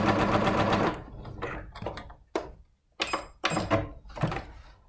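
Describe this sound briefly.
Electric domestic sewing machine stitching a seam in stop-start runs.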